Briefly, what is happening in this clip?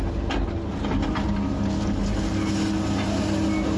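Kobelco SK135SR excavator running under load, heard from inside the cab: a steady diesel engine drone with hydraulic tones that come and go as the boom and bucket work.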